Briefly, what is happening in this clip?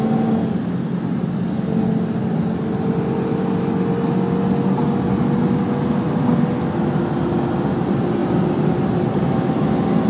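Cabin noise of an Abt-tuned Audi TT RS at high speed: the turbocharged five-cylinder engine's steady drone under heavy wind and tyre noise.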